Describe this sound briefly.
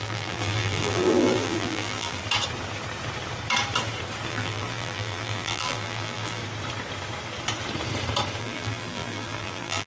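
Sugar syrup bubbling under a bread kadayıf in an enamel pan on a gas burner.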